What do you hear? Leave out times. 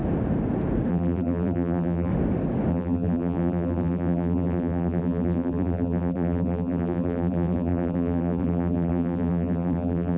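Cabin noise of an Airbus A321 landing: a steady rush of engine and airflow during the flare.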